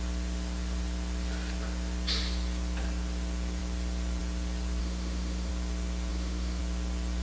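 Steady low electrical hum, with a faint short hiss about two seconds in.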